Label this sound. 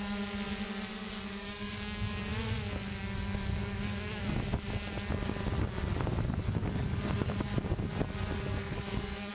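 drone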